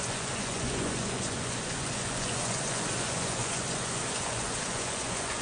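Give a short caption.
Steady rain-like hiss.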